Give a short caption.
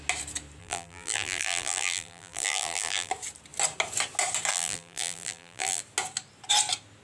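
A spoon scraping and tapping against a steel mixer-grinder jar, knocking coarse ground chana dal paste out into a ceramic bowl: irregular clinks and scrapes.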